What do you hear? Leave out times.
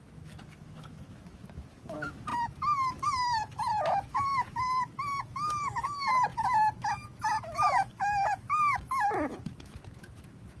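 Four-week-old dachshund puppies whining.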